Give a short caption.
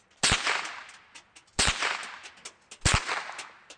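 Nine .22 LR shots from a scoped Ruger 10/22 semi-automatic rifle.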